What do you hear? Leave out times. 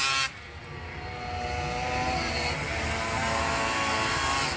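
Small two-stroke pocket bike engine revving hard as the bike laps the course, its buzzing pitch rising and falling with the throttle.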